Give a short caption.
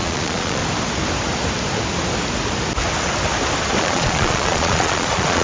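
Waterfall rushing: a steady, dense wash of falling water.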